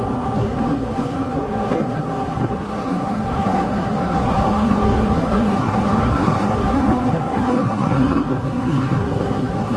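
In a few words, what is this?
engine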